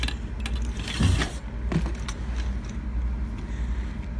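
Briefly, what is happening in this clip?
Small clicks and rattles of aluminium tripod legs and plastic leg brackets being handled.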